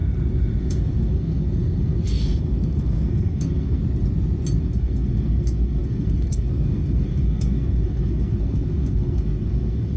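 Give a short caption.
Steady low rumble inside the cabin of an Airbus A320-232 on descent: its IAE V2500 engines and the airflow over the fuselage, with faint scattered ticks in the first two-thirds.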